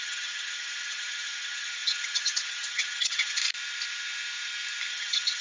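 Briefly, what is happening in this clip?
Scissors snipping through blouse fabric in several short runs of quick clicks, with cloth being handled in between.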